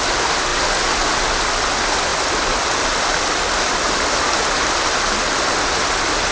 Powers Island Hiking Trail, Sandy Springs, GA, USA - Rushing River
Another recording along Powers Island Trail. This time the recorder is a little closer to the water. There's a bit of traffic in the background, but it's mostly covered by the sound of the water. There are geese calling in parts of the recording. The sounds were captured by clipping the mics to a tree.
[Tascam DR-100mkiii & Clippy EM-272 omni mics]
Fulton County, Georgia, United States, 10 January 2021, 16:32